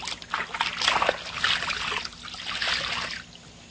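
Water splashing and trickling in irregular bursts as wet laundry is rinsed and wrung out by hand, stopping about three and a half seconds in.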